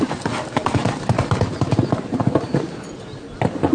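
Hoofbeats of a show-jumping horse, a Dutch warmblood gelding, cantering on a sand arena: a quick run of dull strikes that eases for a moment about three seconds in, then picks up again.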